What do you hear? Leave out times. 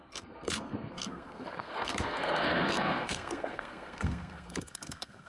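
Musique concrète soundtrack of processed recorded sounds: a pitched tone that swoops down and back up.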